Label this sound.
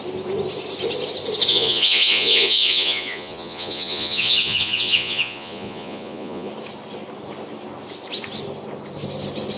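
bird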